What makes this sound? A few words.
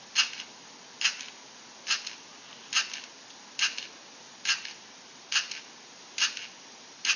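lego robot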